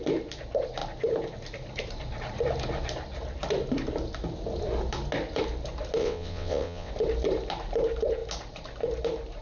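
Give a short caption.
A spoon beating thick doce de leite in a tall metal pot, in a rapid, uneven run of scraping strokes and knocks against the pot. The sweet is being beaten as it cools off the heat so it reaches its setting point.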